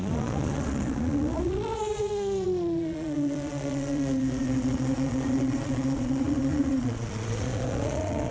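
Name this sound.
drone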